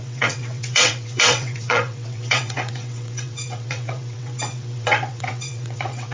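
Dog gnawing a shed elk antler on a concrete floor: hard clacks and scrapes of teeth on antler and antler knocking the floor, a quick run of loud ones between about a half and two and a half seconds in, then sparser. A steady low hum runs underneath.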